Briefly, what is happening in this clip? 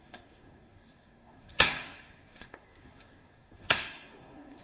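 Kitchen knife chopping pumpkin on a cutting board: about ten irregular sharp chops, each with a short ringing tail.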